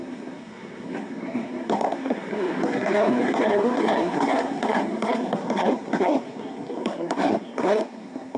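Small hand file rasping across a metal key blank, cutting a new key by hand: a faint rasp at first, then loud repeated strokes from about one and a half seconds in, coming faster near the end.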